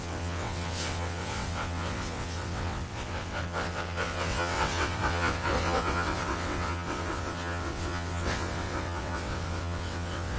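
A dog panting quietly, a little stronger around the middle.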